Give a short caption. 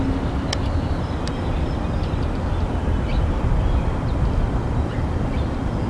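Steady low outdoor rumble.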